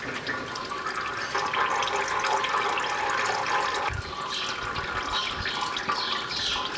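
Excess gear oil running out of a manual gearbox's fill hole in a thin stream, a steady liquid trickle. The gearbox has been filled until oil overflows at the filler plug, the sign that it is full.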